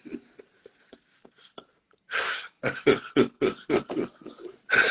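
Short bursts of a person's voice, starting about two seconds in after a brief lull.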